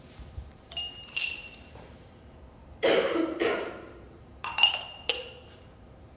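Drinking glasses clinking and ringing as they are set down and knocked together: two clinks a little after a second in, then three more near the end. In the middle there is a louder rushing, scraping noise lasting about a second.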